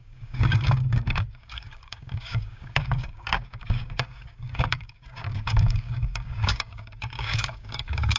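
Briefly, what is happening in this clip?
A hooked channel catfish thrashing and splashing in a landing net at the water's surface, with heavy wind buffeting on the microphone.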